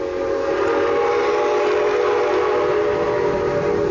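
Steam whistle of the 0-6-0 steam locomotive #7470 sounding one long blast of about four seconds, several notes at once, starting abruptly.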